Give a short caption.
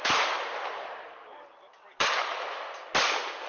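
Shotguns firing at a clay shoot.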